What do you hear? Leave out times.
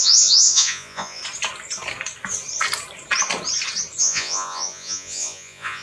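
Birds chirping: short, high chirps, several of them in quick runs of four or five, with scattered faint clicks.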